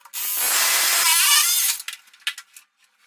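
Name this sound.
power tool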